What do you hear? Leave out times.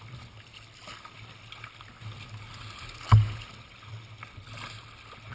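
Choppy water splashing against a sea kayak's hull, with a few louder slaps of waves on the bow.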